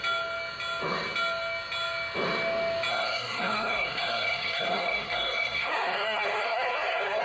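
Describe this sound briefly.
Lionel O-gauge model of New York Central Hudson 5344 running slowly.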